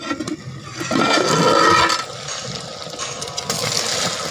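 A steel lid clatters and scrapes against the pot about a second in, ringing briefly. Then a steady sizzle follows as the chicken cooks down in the pan.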